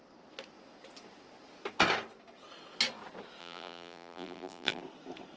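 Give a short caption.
A metal percolator coffee pot clanking as it is set down on the grate of a Coleman camp stove, with a few lighter clicks and knocks of metal and cookware.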